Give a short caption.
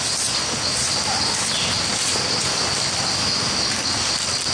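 Insects trilling steadily at a high pitch.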